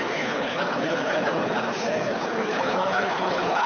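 Many overlapping voices in a large hall: crowd chatter and calls from around the competition mats, with no single voice standing out.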